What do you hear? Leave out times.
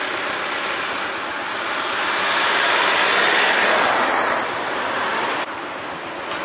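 Road traffic driving past.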